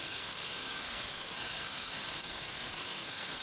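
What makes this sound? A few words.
air drill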